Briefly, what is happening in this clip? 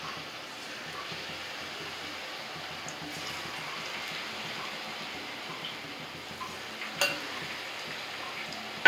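Batter-coated cauliflower florets sizzling as they deep-fry in hot oil.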